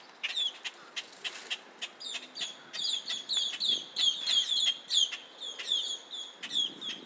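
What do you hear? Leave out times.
Young grackles calling.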